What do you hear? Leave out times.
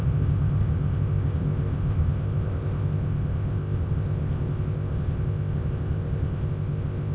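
Fiat Panda cruising at motorway speed, heard from inside the cabin: a steady low drone of engine, tyres and road, with a faint steady hum above it.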